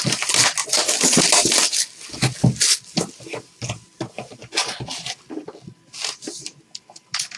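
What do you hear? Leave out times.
Clear plastic wrapping crinkling and tearing, with cardboard scraping and light knocks, as a sealed trading card box is opened by hand.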